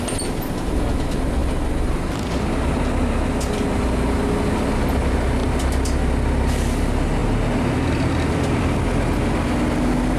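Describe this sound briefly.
Scania CN270UB city bus heard from inside the passenger cabin: the engine and drivetrain running under way, with a steady low rumble and an engine note that climbs in pitch several times as the bus accelerates.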